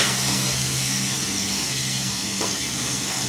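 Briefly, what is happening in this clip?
A long, steady hiss of breath blown out by the patient during treatment breathing.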